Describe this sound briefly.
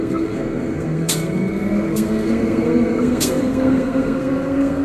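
Port crane's hoist machinery running with a steady whine while it lowers a load of steel rebar.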